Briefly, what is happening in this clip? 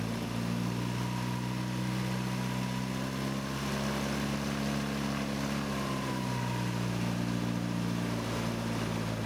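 Viking Aircraft engine, a Honda-based four-cylinder, running steadily on its first start and turning the propeller.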